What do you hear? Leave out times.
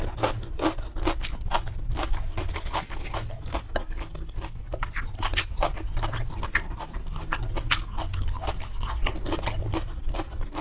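Close-miked chewing of crunchy raw cucumber and mouthfuls of instant fried noodles: many quick crunches and wet clicks, with a brief lull late on.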